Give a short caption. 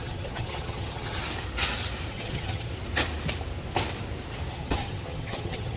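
Machete blows chopping into a banana plant's stalk: about ten sharp strikes at uneven intervals, with leaves rustling in between.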